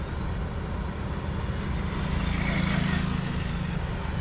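A motorbike passing close by on the road, its engine and tyre noise swelling to a peak about two and a half seconds in over a steady low rumble of road noise.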